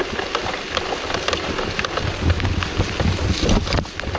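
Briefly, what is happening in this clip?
Mountain bike riding down a wet dirt trail: a steady rushing noise of tyres and rain with a low rumble, broken by frequent clicks and knocks as the bike rattles over roots and rocks.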